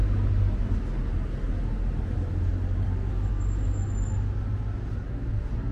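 Street traffic: a steady low rumble of motor vehicles going by, with faint voices in the background.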